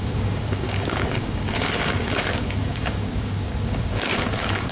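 Plastic packaging crinkling as wrapped items are handled and taken out of a shopping basket, in a few short bursts, the loudest near the end.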